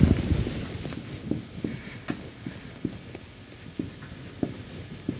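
Marker pen writing on a whiteboard: a faint run of short strokes and taps as a word is written out.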